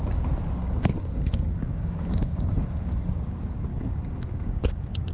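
Road traffic driving over a railroad grade crossing: a steady low rumble with a few sharp clicks, and a quick run of high ticks near the end.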